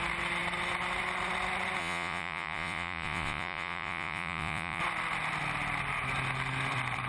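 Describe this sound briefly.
Formula Enterprise open-wheel race car engine heard from the cockpit at racing speed, its pitch climbing under acceleration with sudden drops at upshifts and falling away under braking for corners. A steady rushing noise lies underneath.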